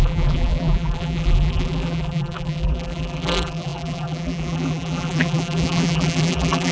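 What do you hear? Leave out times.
Hummer H2's V8 engine idling steadily.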